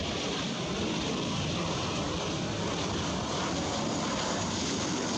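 Airbus A330-200 twin jet engines running as the airliner rolls along the airfield: a loud, steady rushing jet noise with no rise or fall.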